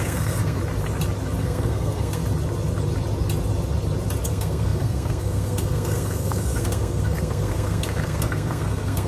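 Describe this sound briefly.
Steady low mechanical hum of a running kitchen appliance, with a few faint light taps of a wooden spoon stirring noodle soup in a pan.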